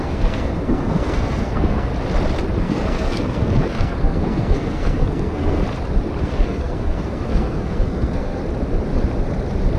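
Steady rush of a shallow, rocky stream flowing around the wader, with wind buffeting the microphone.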